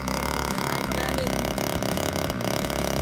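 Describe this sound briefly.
NGH GT9 Pro 9cc two-stroke petrol engine of a large-scale RC DHC-2 Beaver running steadily on the ground, propeller turning.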